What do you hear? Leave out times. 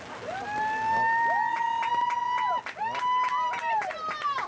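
Two long, high-pitched held shouts from the sideline.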